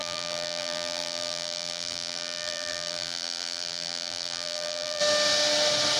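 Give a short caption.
CNC router spindle carving grooves into a wooden door panel: a steady high-pitched whine and hiss of the cutter in the wood, with short steady tones coming and going as the head moves.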